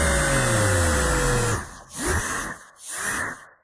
HyperSpeed Charger Malfunction
It looks like the win will go to Danny Zucco, as I blew my HyperSpeed-Charger . ...Next time.
engine, fast, hyper, hyper-charger, hyperspace, hyperspeed, jet, loss, malfunction, off, propulsion, speed, super-charger, then, turbo-charger